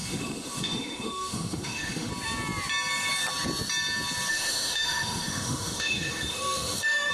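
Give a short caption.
Texas State Railroad No. 201 steam locomotive hissing steam as it moves slowly, with several steady whistle-like tones and regular exhaust chuffs.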